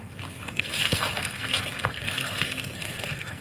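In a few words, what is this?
pouring water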